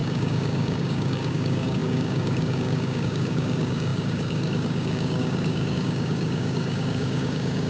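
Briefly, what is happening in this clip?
Several light piston-engine propeller aircraft (Beechcraft Bonanzas) droning steadily as they fly the landing pattern.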